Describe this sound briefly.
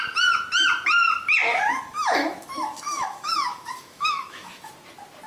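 Wolfspitz puppies whimpering and yelping in many short, high cries that fall in pitch.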